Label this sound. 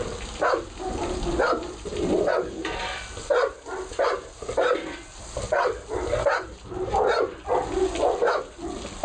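dog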